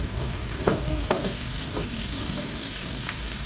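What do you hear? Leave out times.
Pork belly (samgyupsal) sizzling steadily on a tabletop grill pan.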